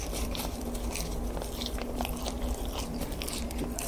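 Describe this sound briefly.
Close-miked chewing of ketchup-dipped McDonald's french fries: faint, soft mouth sounds with many small wet clicks.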